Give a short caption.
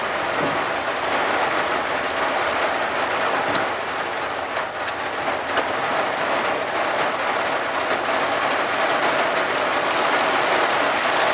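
Heavy rain beating steadily on a vehicle's windshield and roof, heard from inside the cab.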